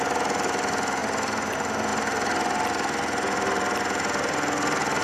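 Milling machine running steadily, its end mill cutting a flat on a half-inch cold-rolled steel round held in a 5C collet block.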